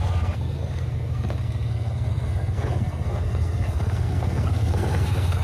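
Motorcycle engine running as the bike climbs a rough dirt hill track, heard from on the bike: a steady low rumble that grows a little louder near the end.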